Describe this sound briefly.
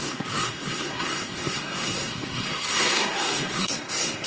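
Turning tool cutting into wood spinning on a lathe: a steady rasping scrape with fine rapid chatter.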